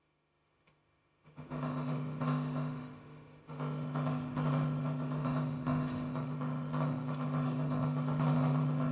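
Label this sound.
mains hum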